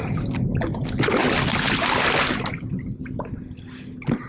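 Water splashing and sloshing as a large pike is handled in a landing net at the side of a boat, with a loud burst of splashing about a second in that lasts around a second and a half. A single sharp knock sounds near the end.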